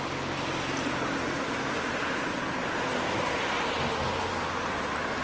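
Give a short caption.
Road traffic on a town street: cars driving past one after another, a steady noise of engines and tyres that swells and eases as vehicles go by.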